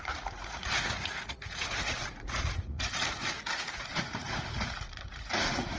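A clear plastic bag crinkling and rustling on and off as an angle grinder is unwrapped from it.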